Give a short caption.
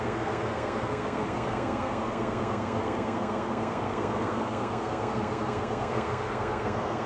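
Steady machine hum: a low drone of several held tones under an even hiss, unchanging in level.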